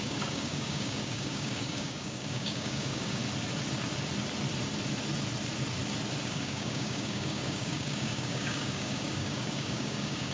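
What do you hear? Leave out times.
Squid pieces sizzling in oil in a hot wok as they are stir-fried. A metal spatula scrapes and clinks against the wok.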